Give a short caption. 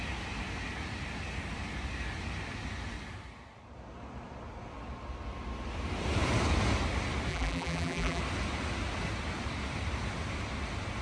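Tokaido Shinkansen bullet trains passing through a station at full speed, a loud rush of air and wheel noise. It comes in two passes.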